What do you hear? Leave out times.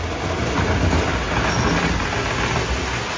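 O gauge model train running on three-rail tubular track.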